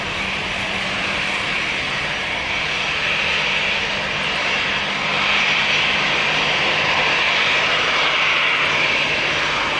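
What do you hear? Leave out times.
Airbus A320 twin jet engines at takeoff thrust during the takeoff roll and climb-out.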